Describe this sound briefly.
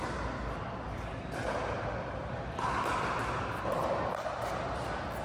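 Pickleball paddles hitting a plastic pickleball: sharp pops at irregular intervals from this and neighbouring courts.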